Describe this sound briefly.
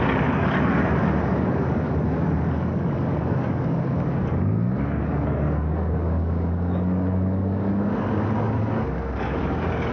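City street traffic with cars and a bus passing close.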